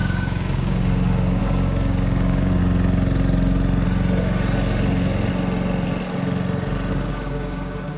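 Motor mower engine running with a steady drone that grows louder, holds, then fades away as the mower passes.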